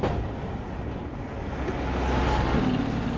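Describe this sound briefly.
Train running over a steel truss railway bridge, heard from on board.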